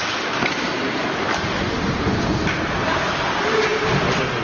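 Ice hockey game in play in an arena: a steady rush of noise from skates on the ice and the crowd, with faint voices and a few sharp clicks.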